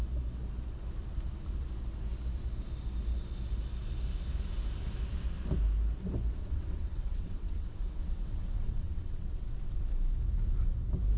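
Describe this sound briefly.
Inside a car driving in the rain: a steady low rumble of engine and road with the hiss of tyres on wet pavement, and occasional light knocks.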